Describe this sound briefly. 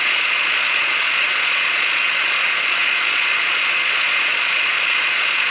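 Small electric food chopper running in pulses as it blends a thick sesame dressing of tahini and mayonnaise. Two short bursts come first.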